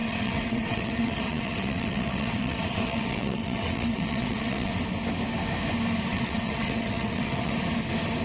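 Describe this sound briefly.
Diesel locomotive hauling an iron-ore train: a steady engine drone with the rumble of the train, unchanging throughout.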